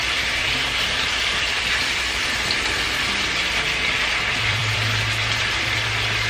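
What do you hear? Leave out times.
Chicken pieces and garlic sizzling steadily in hot oil in a frying pan.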